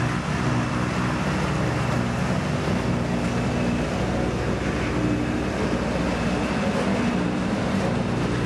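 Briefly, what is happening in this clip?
Steady heavy diesel drone of a New Holland FX300 self-propelled forage harvester at work, mixed with a New Holland tractor's engine as it tows a silage trailer close alongside.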